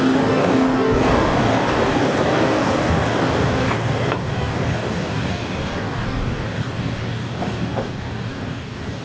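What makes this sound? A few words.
diesel train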